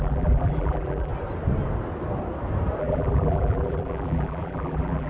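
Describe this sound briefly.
Distant low rumble from the Starship SN4 prototype on its test stand during an engine test, a steady roar-like noise heard from afar with no sharp blast.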